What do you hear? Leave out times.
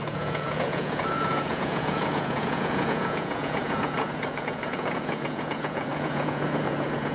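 Diesel engine of a small crawler dozer running steadily as it works past.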